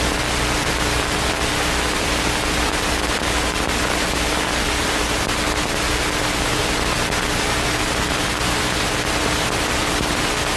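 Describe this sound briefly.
Low steady hiss of an old film soundtrack with nothing recorded on it, sprinkled with small clicks and pops, a few of them louder, over a faint steady hum.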